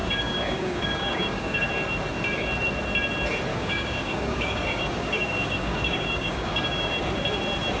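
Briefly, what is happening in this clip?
Remote-controlled model Christmas train running on its metal track.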